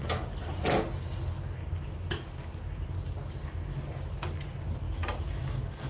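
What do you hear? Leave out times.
Metal kitchen tongs clicking and knocking against a frying pan as they grip a banana-leaf-wrapped fish: about six separate sharp clicks.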